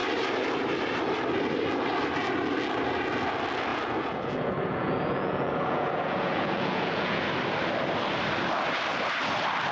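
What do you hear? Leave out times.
Two F/A-18 Super Hornets' twin jet engines running at takeoff power as the jets take off one after another.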